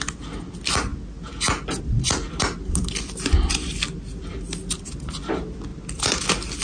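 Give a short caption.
Thin protective plastic wrap being peeled and crinkled off a new Apple Watch in several short rustling bursts, amid scattered light clicks and taps as the watch and its sport band are handled.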